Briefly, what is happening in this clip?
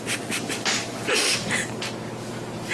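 Two cats play-fighting on a wooden parquet floor.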